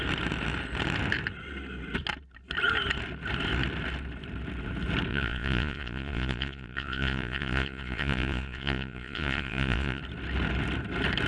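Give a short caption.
Tamiya Madcap RC buggy on a lipo battery, its electric motor and gears whining and its tyres rumbling on tarmac, picked up close by a camera clamped to its bumper.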